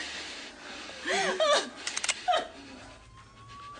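A woman sobbing and whimpering in distress, in short broken cries about one and a half seconds in and again a second later. A faint thin tone rises slowly underneath near the end.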